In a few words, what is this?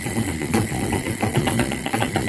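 spinning wheel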